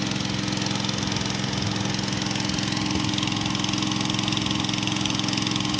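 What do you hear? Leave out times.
Small wooden river boat's engine running at a steady cruising speed, an even, unchanging drone as the boat travels along the river.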